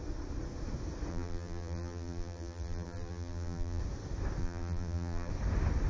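Wind buffeting the microphone with a low rumble, over the distant hum of a Boeing 767-300ER's twin jet engines on landing approach. The sound grows a little louder in the second half.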